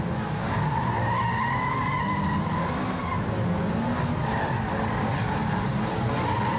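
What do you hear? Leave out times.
Saloon stock car engines revving hard, with tyres skidding on the loose dirt track as a car spins in a cloud of dust.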